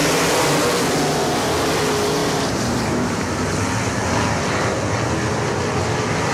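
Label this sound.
race car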